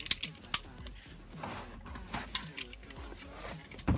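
An exacto knife cutting a piece off a rubber tube on a work surface: two sharp clicks in the first second, then faint scraping and handling noises.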